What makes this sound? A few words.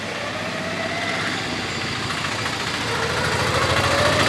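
auto-rickshaw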